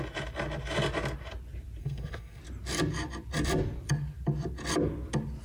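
Hand-held bench chisel paring wood from a shallow hinge mortise: a string of short, quiet scraping strokes, the strongest about three to five seconds in.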